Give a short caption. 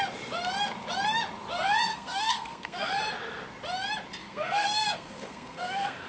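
Juvenile Australian magpies giving hungry food-begging calls.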